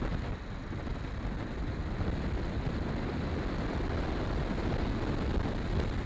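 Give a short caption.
Yamaha XT250 motorcycle under way, its engine and road noise mostly covered by wind buffeting the microphone, steady throughout.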